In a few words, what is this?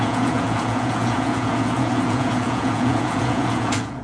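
stand mixer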